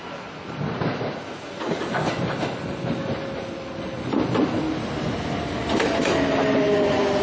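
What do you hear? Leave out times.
Kintetsu electric commuter train pulling into a station. Loud wheel clicks over the rail joints, and several whining tones that fall in pitch as it slows.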